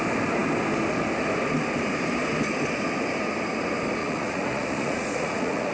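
Old four-axle tram with trailer running past at close range: a steady, dense rolling noise of wheels on rails and traction motors.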